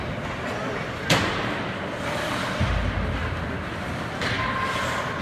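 Ice hockey play in an indoor rink: a single sharp crack about a second in, then a low thud about two and a half seconds in, over the steady noise of the arena.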